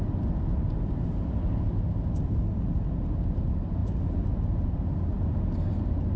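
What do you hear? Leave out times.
Steady low rumble of a car being driven, with no change in pace.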